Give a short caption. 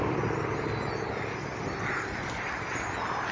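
A motor vehicle passing on the road.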